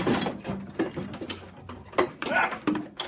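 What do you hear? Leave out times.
Irregular clicks, knocks and clatter of hand tools and kart parts being handled as a pit crew changes a kart's engine, tyres, battery and fuel tank, in louder clusters several times.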